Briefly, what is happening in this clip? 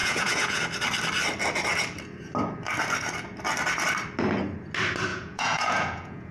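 A small piece of steel wire brush scrubbing the rim of an aluminium pressure-cooker lid to clean out grime.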